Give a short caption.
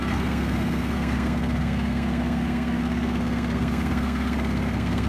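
High-speed computerized aari (chain-stitch) embroidery machine running steadily at about 1200 rpm, its needle head stitching zari thread into net fabric: a constant mechanical hum with a steady whine.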